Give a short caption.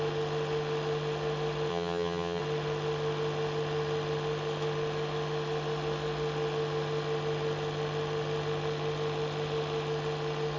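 8mm film projector running steadily: a constant motor hum with a higher steady tone above it and a slight even pulsing.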